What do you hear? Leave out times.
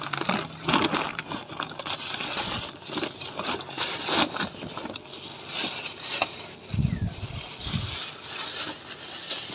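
Rustling and crinkling of a woven plastic feed sack handled close up as feed is scooped out by hand.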